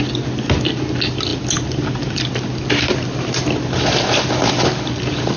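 Close-miked chewing and wet mouth sounds of someone eating loaded cheese fries, scattered small clicks and crunches, with a paper napkin rustling against the hands in the second half, over a faint steady hum.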